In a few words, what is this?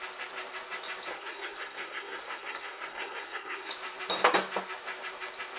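lathe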